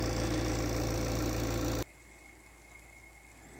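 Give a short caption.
A steady low mechanical hum holding one pitch, like an engine or motor running.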